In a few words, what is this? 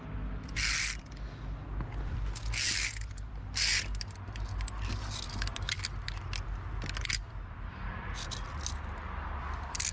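carabiner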